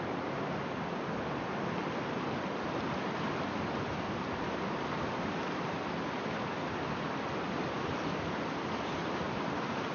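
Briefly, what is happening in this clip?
Mountain stream rushing over rocks in riffles, a steady watery rush.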